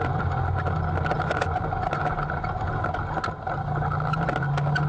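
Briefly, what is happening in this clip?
Side-by-side UTV driving along a dirt trail: its engine running steadily with a constant drone.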